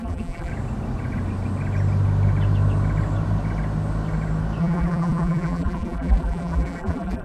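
Low engine hum of a passing car, swelling about two seconds in and then slowly fading.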